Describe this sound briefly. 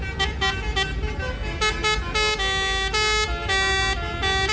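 Bus telolet horns, multi-trumpet horns playing quick tunes of changing notes in short bursts, one run after another, over the low running of a bus engine.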